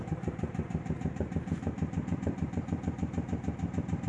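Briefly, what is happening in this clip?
Royal Enfield Bullet's single-cylinder engine idling with a steady, even beat.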